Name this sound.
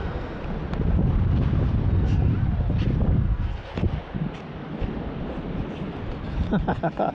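wind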